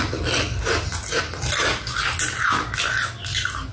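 A person chewing a mouthful of crunchy kerupuk cracker close to the microphone, with irregular crisp crunches, and a light click near the end.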